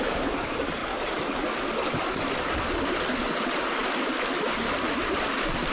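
Small creek flowing steadily, an even rush of water.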